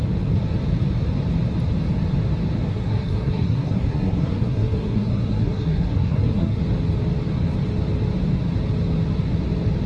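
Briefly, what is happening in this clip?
Airliner cabin noise in cruise: a steady low rumble of the jet engines and airflow heard from a window seat, with a faint steady hum.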